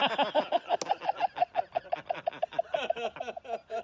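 One person laughing hard and close by, a fast run of short "ha" pulses that is loudest at the start and slowly tails off.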